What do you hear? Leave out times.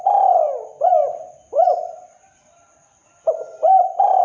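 Spotted dove cooing: five phrases, each a quick run of four or five coos whose notes bend up and down, separated by short pauses.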